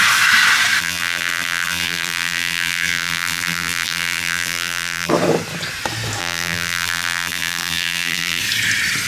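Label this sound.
water tap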